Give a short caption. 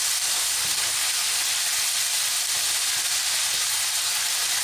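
Ground beef and shallots sizzling steadily in a frying pan while being stirred with a wooden spoon.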